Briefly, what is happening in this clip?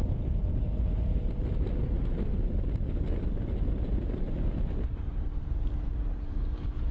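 Volvo Penta 5.7 GI V8 stern-drive engine of a cuddy cabin boat running at high speed, heard on board along with rushing wind and water.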